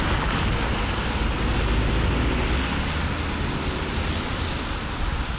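Steady hiss of car tyres on a wet, slushy road mixed with wind noise, easing slightly, then cutting off abruptly near the end.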